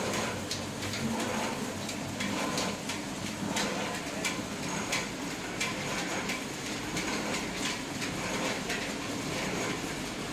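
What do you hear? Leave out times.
Belt-driven screw oil expeller pressing mustard seed: a loud, steady machine clatter of rapid irregular knocks and rattles over a constant low drone from the drive.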